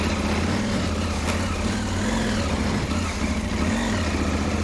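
KTM 790 Adventure R's parallel-twin engine running at low revs on an off-road ride, with small rises and falls in engine speed around the middle and near the end, over a steady hiss.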